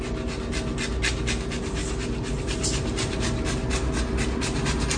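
Parmesan being grated on a hand grater: faint, quick rasping strokes, several a second.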